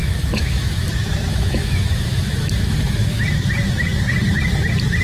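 Outdoor ambience: a steady low rumble with a few sharp clicks, and from about three seconds in a bird calling in a quick run of short, repeated chirps, about three a second.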